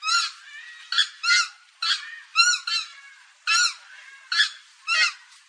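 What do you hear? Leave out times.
Purple gallinule calling.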